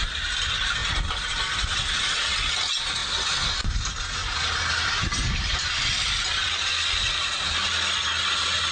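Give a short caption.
Weighted metal sled dragged over asphalt, a continuous grinding scrape.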